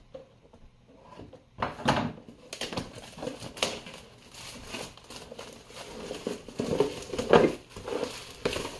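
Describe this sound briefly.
Plastic shrink wrap being slit, torn and crinkled off a cardboard box, with irregular taps and scrapes as the box is handled.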